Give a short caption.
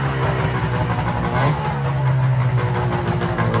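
A freshly repaired snowmobile engine running loud with the hood open, its throttle blipped by hand at the carburettors several times, giving quick rising revs over a steady idle.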